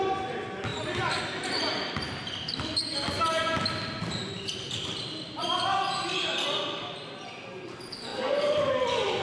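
Basketball game in a gym: the ball bouncing on the hardwood court, sneakers squeaking and players' voices, echoing in the hall.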